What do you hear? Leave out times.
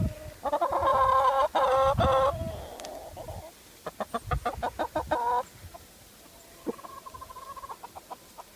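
Chickens calling.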